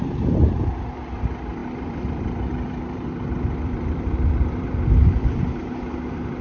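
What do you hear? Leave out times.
Outdoor noise: irregular low rumbling gusts, like wind buffeting the microphone, over a steady low hum.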